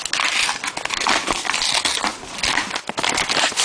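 Paper and cardboard packaging being handled, crinkling and rustling with many irregular sharp crackles.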